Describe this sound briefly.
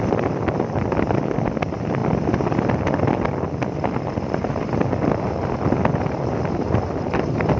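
Wind rushing over the microphone of a moving motorbike, a steady buffeting rush with the bike's running noise mixed in.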